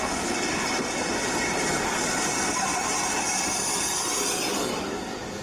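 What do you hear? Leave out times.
BR Standard steam locomotive hauling a train away from the station.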